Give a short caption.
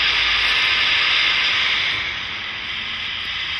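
Canadian Pacific 2816 steam locomotive venting steam at track level in a loud, steady hiss.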